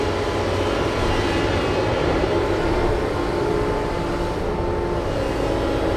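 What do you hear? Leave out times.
Doosan DX225LCA excavator working under load: its diesel engine and hydraulics give a steady drone with several held tones as it digs soil and dumps it into a truck.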